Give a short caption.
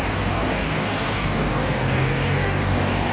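Road traffic on a town street: cars driving past one after another, their tyre and engine noise swelling and fading with each pass over a low steady rumble.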